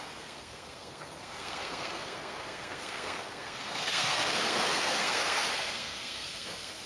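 Small waves washing up and draining back on a sandy beach, one wash swelling louder about halfway through.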